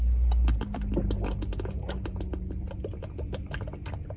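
Drinking from a thin plastic water bottle: gulps and swallows mixed with the plastic crackling as the bottle is tipped up and squeezed, a rapid run of small clicks.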